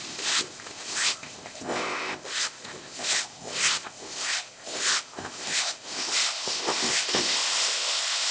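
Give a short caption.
Fabric of an Exped Megamat 10 LXW self-inflating sleeping pad rubbing in repeated strokes as it is rolled up tight to squeeze it flat.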